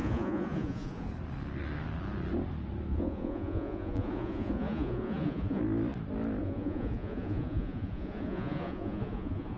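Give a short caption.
Four-stroke dirt bike engine under hard riding, its pitch rising and falling again and again as the throttle opens and closes.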